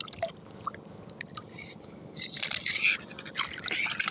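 Water splashing and dripping close to the microphone, with scattered small clicks. Louder sloshing and splashing starts a little past halfway.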